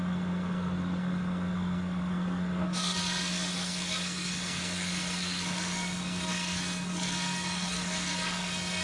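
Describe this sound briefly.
Farm sawmill machinery running with a steady, even hum.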